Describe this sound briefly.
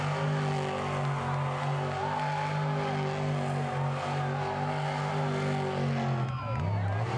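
Monster truck engine running hard at high, steady revs.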